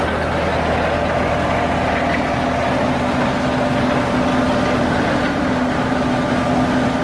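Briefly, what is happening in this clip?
Sumitomo HA60C asphalt paver's diesel engine running steadily while paving: a constant drone with a steady whine over it.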